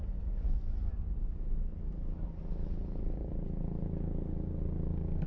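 A steady low mechanical hum with even pitched lines, like a running engine, with a single sharp knock near the end.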